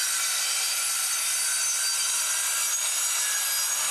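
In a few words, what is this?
circular saw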